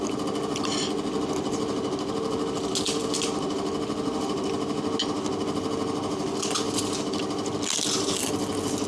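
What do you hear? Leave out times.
A steady mechanical hum under a handful of sharp clinks of spoons against plates during a meal.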